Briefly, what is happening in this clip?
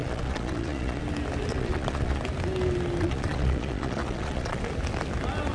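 Rain falling on a wet city street, with a steady low rumble of traffic and indistinct voices of passers-by. A single sharp knock sounds late on.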